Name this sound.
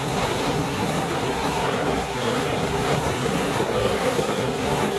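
marine diesel engine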